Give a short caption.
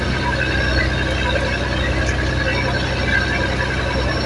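Fishing trawler's engine running steadily with a low hum and a higher mechanical whine over it.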